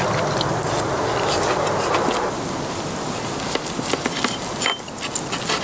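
Knife slicing through a seared steak on a wooden plate: a few light clicks and a sharper knock just before five seconds in as the blade meets the wood. A steady low rushing sound fills the first half and fades out about halfway through.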